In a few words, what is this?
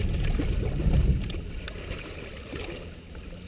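water splashing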